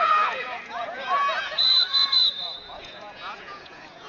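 A referee's whistle is blown in three quick, shrill blasts about two seconds in, stopping the play. A loud shout from onlookers comes just before it, with voices chattering around it.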